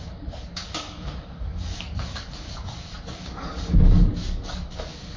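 Small paintbrush stroked over damp filler on a ceiling: a run of faint, quick brushing swishes, with a dull thump about three and a half seconds in.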